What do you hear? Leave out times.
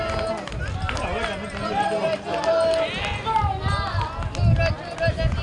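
Several voices shouting and calling out across an outdoor football pitch in short, high-pitched cries, with a few dull low thumps.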